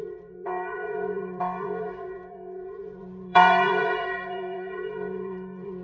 Rte de l'Église Saint-Martin, Montabard, France - Montabard - Église St-Martin
Montabard (Orne)
Église St-Martin
La Volée
France métropolitaine, France